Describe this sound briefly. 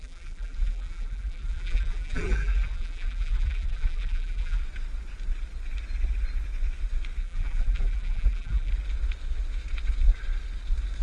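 Bicycle riding along a gravel towpath, heard through a GoPro camera: a steady low rumble of tyres on the path and wind on the microphone.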